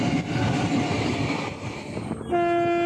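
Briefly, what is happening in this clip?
Electric multiple-unit local train approaching and running past, its wheels clattering on the rails with a faint whine that wavers in pitch.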